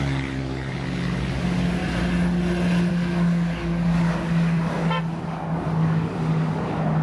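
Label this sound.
turboprop aircraft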